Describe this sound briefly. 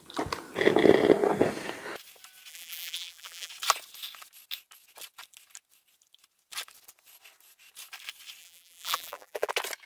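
Cotton fabric and a terry tea towel being handled and smoothed on a pressing surface, faint. Rustling and crinkling come in two bursts, with a few light clicks and taps in the quieter stretch between.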